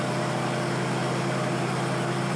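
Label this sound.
train engine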